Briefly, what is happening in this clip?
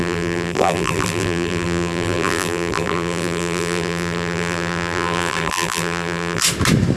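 Sharp plastic clicks and knocks, several in quick pairs, from two spring-powered airsoft pistols, a Tokyo Marui HK USP and Mk23, being picked up and handled.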